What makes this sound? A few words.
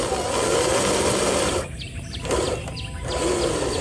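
RC truck motor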